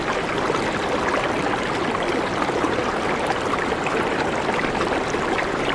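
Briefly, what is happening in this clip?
Water in a rocky stream pouring over a small drop between boulders and churning into a pool below: a steady, unbroken splashing rush.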